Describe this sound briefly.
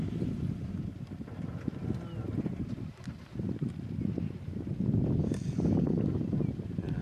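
Low rumbling outdoor background noise that swells and fades, with faint murmured voices.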